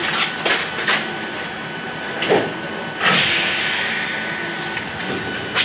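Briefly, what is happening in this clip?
Electric train: several sharp clacks and a short hiss of air.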